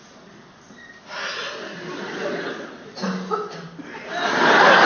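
Audience chuckling and laughing, starting about a second in and swelling to its loudest near the end.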